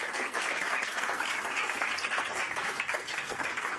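Audience applauding a speaker as he comes up to the lectern: many hands clapping at once, at an even level throughout.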